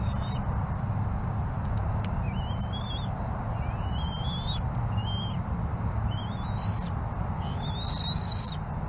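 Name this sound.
bird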